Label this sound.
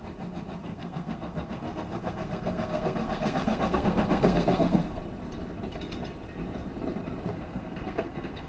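steam locomotive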